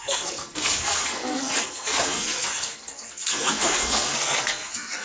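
Water splashing in a bathtub as hands wet and wash a cat's fur, the noise swelling and dipping unevenly.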